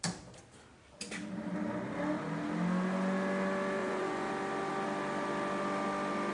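The plasma cutting setup is switched on with a click, and about a second in an electric motor starts. It runs up in pitch over the next couple of seconds, then runs with a steady hum.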